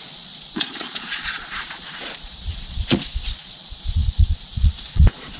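Windfall apples being dropped into gaps in a grass-clipping compost pile, with footsteps and rustling in the dry grass. A few sharp knocks are spread through it, and a run of low thumps comes near the end, the loudest just before it ends. A faint steady high hiss lies underneath.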